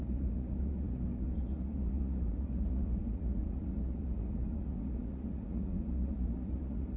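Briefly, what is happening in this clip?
Car driving along, a steady low rumble of engine and road noise, with a couple of sharp ticks late on.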